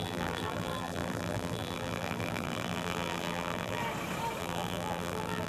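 Engines of an auto-rickshaw, motorcycles and a truck passing close on a busy road, over the shouting of a protest crowd. A few short high beeps sound in the first half.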